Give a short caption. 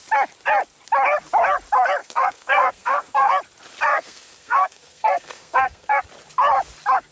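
Two beagles baying while running a rabbit's scent trail.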